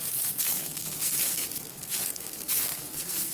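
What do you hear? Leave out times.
Footsteps crunching through dry pine needles and leaf litter at a walking pace, an uneven run of crackles with a low rumble underneath.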